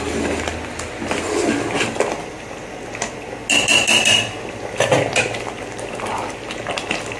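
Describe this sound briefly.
A steel ladle clinks and scrapes against a metal pot while stirring thick chicken gravy.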